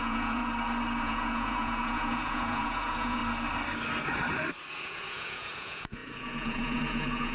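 John Deere 70 two-cylinder tractor engine running under load while its Mott 88 flail mower chops tall grass: a steady, loud mechanical drone with a whirring rotor. The sound drops for a moment about four and a half seconds in, with a sharp click about five and a half seconds in, then the drone returns.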